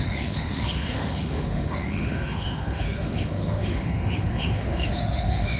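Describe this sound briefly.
Dawn chorus: many birds chirping and whistling short calls, overlapping throughout, over a steady high-pitched whine and a low background rumble.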